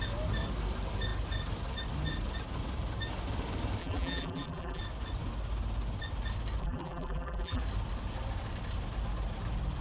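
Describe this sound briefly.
Old Mitsubishi diesel engine of a medium bus running under way, heard from inside the cab.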